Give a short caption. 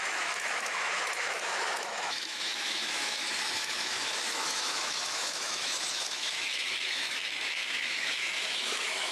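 G-gauge model train running along its garden railway track, picked up close on board: a continuous fast metallic rattle and clicking from the running gear and wheels on the rails.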